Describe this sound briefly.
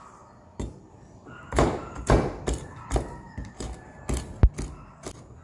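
A flat blade chopping trail mix of nuts and dried cranberries on a wooden cutting board: a quick run of about eight sharp knocks of the blade striking the board.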